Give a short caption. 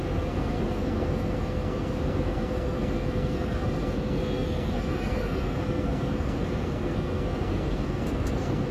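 Steady airliner cabin noise at cruise: a constant low rush of jet engines and airflow, with a droning hum held at one pitch throughout.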